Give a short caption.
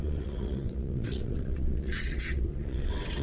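Small clear plastic bead container and tiny glass seed beads being handled: a few short bursts of rustling and light scraping as beads are tipped into a palm and the container is set down. A low steady hum runs underneath.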